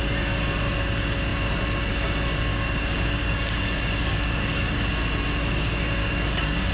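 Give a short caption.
CAT asphalt paver's diesel engine running steadily.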